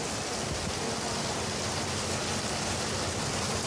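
Heavy rain pouring down onto wet paving, a steady hiss that grows slightly louder.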